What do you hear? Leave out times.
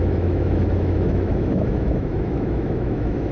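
Car driving slowly: steady engine and tyre noise.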